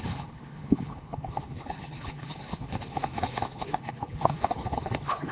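Soft handling sounds at a desk: hands on a spiral notebook and a paper cup. There is a click about half a second in, then a run of light, quick taps and knocks.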